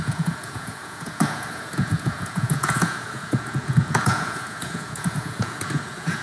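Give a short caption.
Typing on a computer keyboard: faint, irregular runs of key clicks with short pauses between them.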